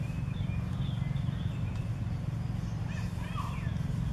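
Outdoor ambience: a steady low rumble with a few short, high chirping calls scattered through it, and a small cluster of squeaky calls about three seconds in.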